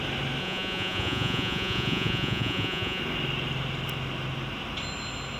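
A passing motor vehicle: a low engine hum that swells and then fades away over a few seconds.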